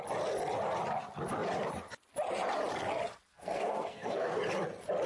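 An animal growling and snarling in a string of rough bursts, each about a second long, with short breaks between them.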